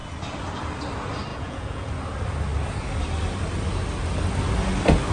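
Steady low rumble of background noise that swells slightly, with one sharp knock about four and a half seconds in.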